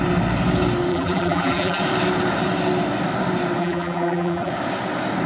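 Claas Jaguar 870 self-propelled forage harvester running under load, a loud, steady machine drone with a held whine, as it picks up a grass swath and blows the chopped grass into a silage trailer.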